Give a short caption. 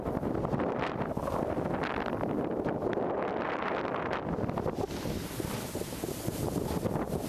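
Wind buffeting the microphone of a handheld camera carried downhill at speed, a loud steady rumble, with the hiss of sliding through fresh snow mixed in.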